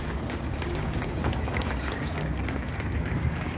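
Outdoor city street ambience: a steady low rumble with scattered faint clicks and faint snatches of distant voices.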